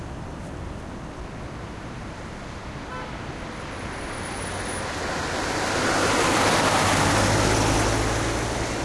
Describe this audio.
Light traffic recorded by TASCAM DR-100 at the corner of a small square, edited in Sound Forge and Adobe Audition
City, field, Street